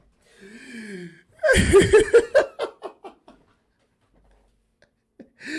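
A man laughing out loud: a short voiced sound about half a second in, then a loud burst of rapid laughter that trails off, and a drawn-out vocal sound near the end.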